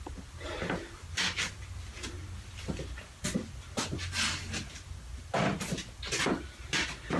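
Scattered knocks and clunks of objects being handled and moved about, the loudest about five and a half seconds in.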